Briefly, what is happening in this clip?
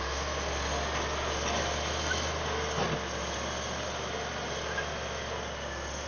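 Crawler bulldozer's diesel engine running steadily as the machine pushes broken rock, with knocks from the rock.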